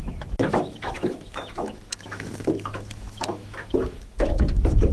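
Water slapping and knocking against the hull of a small aluminum jon boat, in short irregular knocks. A steady low hum runs through the middle, and a louder low rumble sets in near the end.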